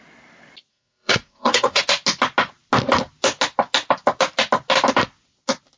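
Tap shoes' metal taps striking a wooden floor in a quick rhythmic tap-dance phrase, starting about a second in, followed by two single taps near the end.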